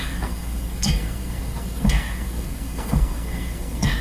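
Sharp clicks marking a steady beat about once a second, five in all, each with a short hiss and a soft low thump beneath it. No trumpet tone is heard.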